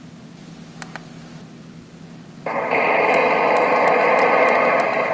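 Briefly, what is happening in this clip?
Low steady hum with a few faint clicks.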